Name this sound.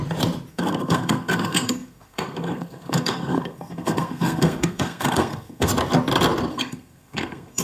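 tap parts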